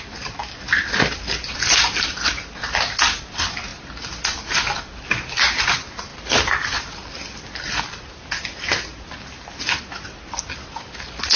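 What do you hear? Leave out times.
Soft white slime being stretched, squeezed and folded by hand: an irregular run of small wet clicks, crackles and pops.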